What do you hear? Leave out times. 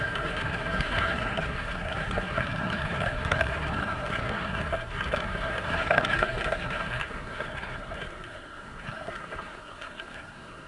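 Suzuki Burgman 650 maxi-scooter's parallel-twin engine running as it rides along, with road and wind noise.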